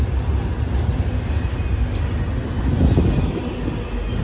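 Intermodal freight train's cars, loaded with semi-trailers, rolling past close by: a steady, uneven rumble of steel wheels on rail.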